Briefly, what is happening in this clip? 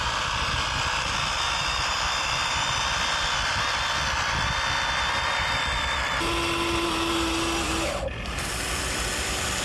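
Electric motors of a Huina remote-control toy excavator whining as the boom, arm and bucket move, over a steady mechanical hum.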